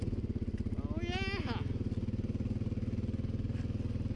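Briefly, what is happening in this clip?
Quad (ATV) engine running steadily while riding.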